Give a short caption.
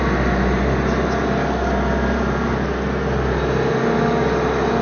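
Excavator's diesel engine running steadily with a low drone.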